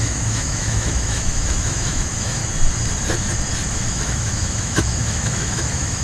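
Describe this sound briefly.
Cold Steel Bushman knife blade shaving curls off a pine stick to make a feather stick.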